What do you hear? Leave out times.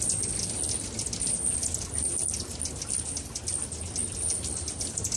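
A crowd of hummingbirds chipping and twittering: a dense stream of rapid, very high-pitched ticks and squeaks, over a steady low hum.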